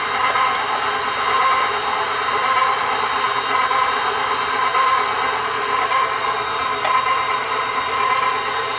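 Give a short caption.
Electric stand mixer's motor running steadily, turning a dough hook through stiff bread dough as flour is added, with a steady whine.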